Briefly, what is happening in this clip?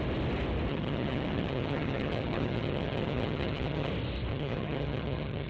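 CSX freight train of hopper and tank cars rolling past: a loud, steady rumble and rattle of steel wheels on rail.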